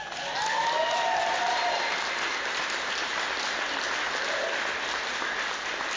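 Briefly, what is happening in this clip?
Audience applauding and cheering. It breaks out suddenly after a brief hush.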